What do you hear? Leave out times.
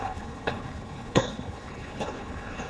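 Spoons and forks clinking lightly against bowls during a meal.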